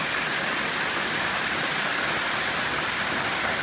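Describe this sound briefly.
Heavy rain mixed with small hailstones pelting a concrete path and gravel, a dense, steady hiss of countless impacts.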